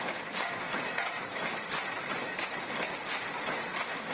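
A hall of 35-year-old power looms weaving black tent fabric, running with a steady, even mechanical clatter.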